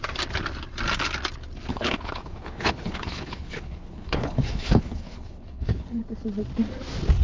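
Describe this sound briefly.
Cardboard boxes and plastic-wrapped packages being pulled and shifted by hand, with irregular rustling, crackling and dull thuds over a low handling rumble.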